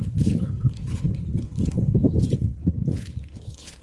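Footsteps crunching on wet gravel, with wind rumbling on the microphone, fading near the end.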